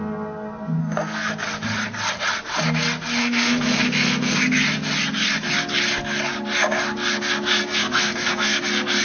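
Flat stone rubbed back and forth over the cast-iron deck of an engine block, dressing the head-gasket surface and taking down high spots. A fast, even rasping of about four strokes a second starts a second in.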